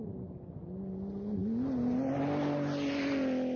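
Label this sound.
race buggy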